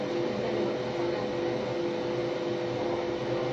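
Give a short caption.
MOPA fiber laser marking machine running as it color-marks stainless steel.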